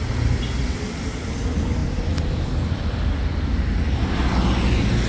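Street sound of car traffic passing, under a low, uneven rumble of wind buffeting the microphone.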